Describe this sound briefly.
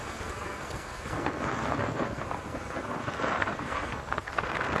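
Steady rushing wind buffeting the microphone, with water noise, on the deck of a tug underway.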